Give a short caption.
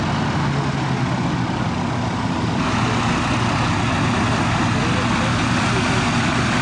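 Fairey Swordfish's Bristol Pegasus nine-cylinder radial engine running at low power as the biplane taxis on grass. The engine note shifts abruptly a few times.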